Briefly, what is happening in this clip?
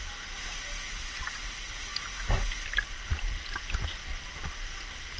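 Water gurgling and sloshing around a camera at the surface of a canyon pool, with scattered low thumps as it moves through the water, over the steady rush of a waterfall.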